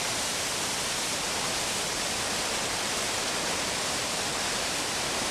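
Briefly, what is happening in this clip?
Muskrat Falls on the Churchill River: the loud, steady rush of a large waterfall and its whitewater rapids.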